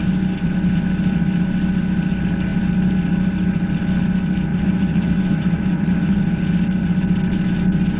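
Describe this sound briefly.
The 21-foot Chaparral bowrider's engine running steadily while the boat is underway, a constant drone with no change in speed.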